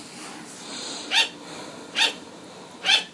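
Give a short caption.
Sugar glider barking for attention.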